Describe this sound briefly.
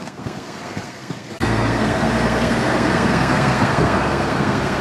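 Truck engine running with road and wind noise inside the cab of a moving truck.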